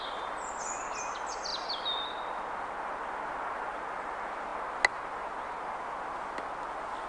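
Small birds chirping over a steady outdoor background. About four and a half seconds in comes a single sharp click: a croquet mallet striking the ball.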